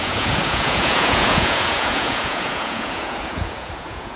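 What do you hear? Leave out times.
Small sea waves breaking and washing up a sandy shore.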